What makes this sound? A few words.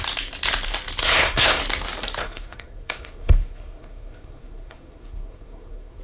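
card pack wrapper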